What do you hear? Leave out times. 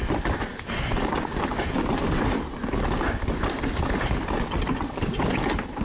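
Mountain bike descending a rough downhill trail: tyres rolling over dirt with constant rattling and clattering from the bike over the bumps.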